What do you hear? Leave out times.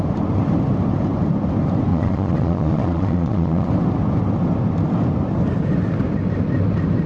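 Airliner cabin noise in cruise: a steady, unchanging deep rush of jet engines and airflow heard from inside the cabin.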